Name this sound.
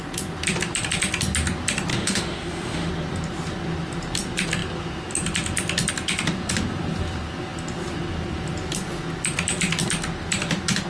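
computer keyboard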